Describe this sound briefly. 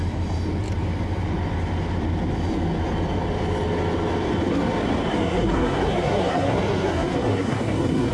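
Class 66 diesel-electric locomotives (EMD two-stroke V12 engines) hauling a railhead treatment train of tank wagons past: the leading locomotive's engine drone.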